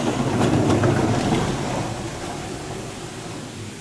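A heavy sliding door to the tunnel platform being slid open: a deep rolling rumble that swells within the first second and then fades, with a few light clicks.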